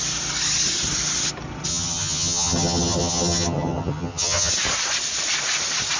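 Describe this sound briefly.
Compressed-air blow gun hissing in three long blasts with short breaks between them, blowing dust out of a car's rear seat and floor area.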